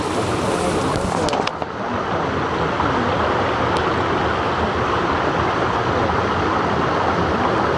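Steady rush of stream water flowing under ice just above a waterfall. A few sharp clicks come just before one and a half seconds in, after which the rush sounds duller.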